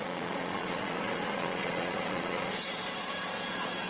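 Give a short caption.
Bandsaw running and cutting thick wooden boards.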